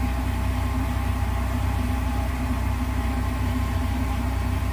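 Steady low mechanical hum of a running machine, holding one pitch throughout.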